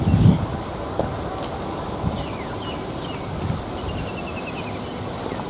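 Open-air rural ambience with small birds chirping faintly now and then, including a short rapid trill about four seconds in, over a low rumble that is strongest at the start.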